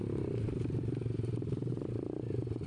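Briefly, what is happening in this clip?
A 110 cc pit bike's engine running under way.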